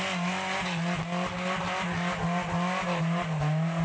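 A four-wheel-drive's engine held at high revs under load, its pitch wavering up and down.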